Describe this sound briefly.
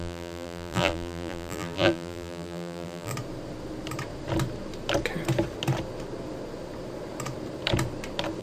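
Computer keyboard keys and mouse buttons clicking at uneven intervals, in small clusters, over a faint steady hum.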